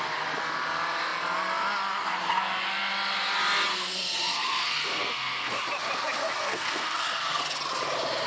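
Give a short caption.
Several race cars' engines revving up and down as they lap a short oval, with tyres skidding and squealing through the corners.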